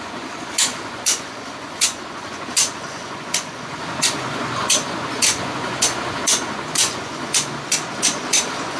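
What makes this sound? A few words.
spinning top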